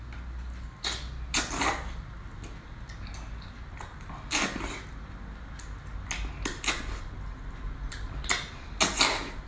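Close-up mukbang eating sounds: wet slurping and chewing of octopus tentacle in chili-oil sauce, in irregular bursts, with the loudest slurps about one and a half, four and nine seconds in. A low steady hum runs underneath.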